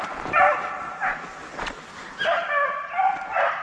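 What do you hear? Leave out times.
Pack of beagles baying while running a rabbit, several dogs giving tongue in repeated, overlapping bursts of voice.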